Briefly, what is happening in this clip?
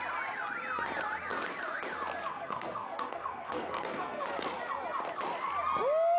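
New Year's fireworks going off.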